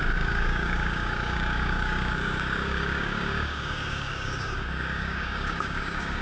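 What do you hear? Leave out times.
Petrol go-kart engine running continuously while racing round a track, heard close up from on board, its note rising and dipping slightly through the laps.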